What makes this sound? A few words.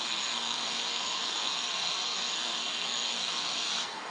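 departure bell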